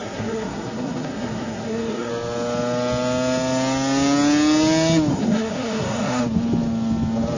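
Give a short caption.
Stock 1984 Yamaha RD500's 499 cc liquid-cooled V4 two-stroke engine under way. It climbs in pitch under throttle and drops sharply at each upshift, several times, with long falling stretches as the rider rolls off. Wind rush on the microphone swells during the pulls.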